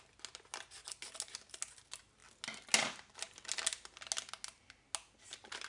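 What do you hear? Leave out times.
Crinkling of a plastic Disney Delectables blind bag being handled and turned over in the hands, in short irregular rustles.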